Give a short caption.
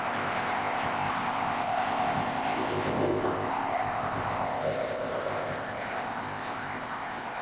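Steady road traffic noise of lorries and cars driving along a dual carriageway.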